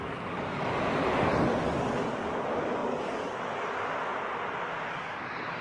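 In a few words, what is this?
sea waves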